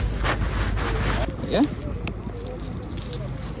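Clothing and fabric tote bags rustling and scraping right against a chest-mounted phone's microphone, with people talking in the background.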